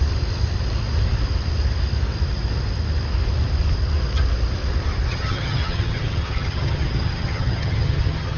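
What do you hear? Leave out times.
Insects droning steadily in a high, even buzz, over a low steady rumble.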